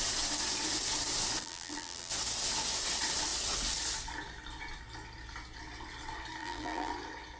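Steady rushing noise like a tap running, cutting off abruptly about three and a half seconds in, then a faint fading tail.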